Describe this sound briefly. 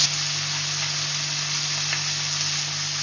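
Chopped chikkudukaya (flat beans) frying in oil in a pan, sizzling steadily.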